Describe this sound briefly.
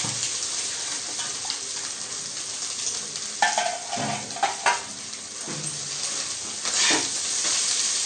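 Noodles and vegetables sizzling in a hot frying pan as a spatula stirs and tosses them, with frequent short clicks and scrapes of the spatula against the pan.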